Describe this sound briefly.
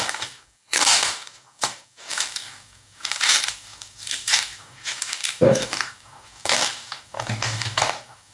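Clear plastic tub of plastic pearl beads being handled and rummaged through: a string of separate sharp plastic clacks and short rattling, crinkly rustles.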